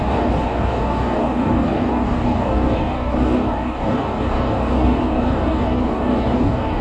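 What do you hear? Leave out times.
A 2020 Honda Monkey's 125 cc single-cylinder engine running steadily at road speed as the bike is ridden.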